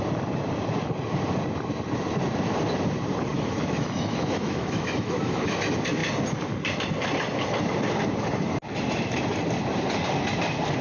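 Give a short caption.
Passenger coaches of an Indian Railways express train running past close by, the wheels clattering steadily over the rail joints.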